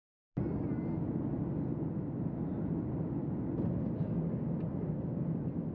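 Airliner cabin noise in flight: a steady, loud rush of engine and airflow noise heard inside the cabin. It cuts in about half a second in and cuts off abruptly near the end.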